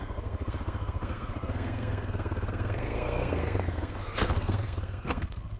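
Honda XL 600 single-cylinder four-stroke engine running at low speed on gravel, its revs rising and falling around the middle. About four and a half seconds in come a couple of sharp knocks and scraping as the loaded bike tips over into a low-speed fall.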